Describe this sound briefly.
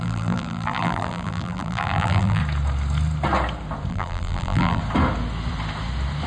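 GMC 7000 dump truck's engine idling.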